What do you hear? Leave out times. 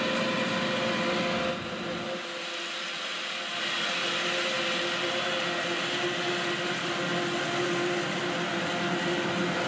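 John Deere 4455 tractor's six-cylinder diesel working under load, driving a John Deere 3975 pull-type forage harvester through the PTO as it chops two rows of corn.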